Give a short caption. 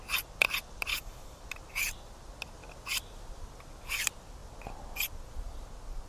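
Two steel knife blades scraping against each other in a dozen or so short, unevenly spaced strokes. The edge of a U-8 carbon-steel hunting knife is being drawn across a harder S390 steel knife used like a honing steel, and it goes over the steel like a file, straightening an edge that was knocked out of line.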